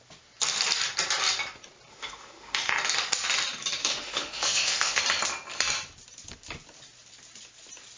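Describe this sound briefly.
Rows of wooden dominoes toppling one into the next in a Rube Goldberg chain reaction, making a rapid clatter in two long runs, with single clicks and knocks of levers and blocks before and between them.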